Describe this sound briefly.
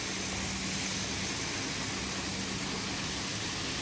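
Rug-cleaning machinery running steadily: a constant motor hum under an even hiss.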